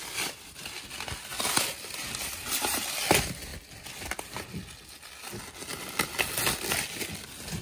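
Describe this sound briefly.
Plastic wrapping crinkling and rustling, with irregular knocks and scrapes from a pole being worked into the gap of a bed frame.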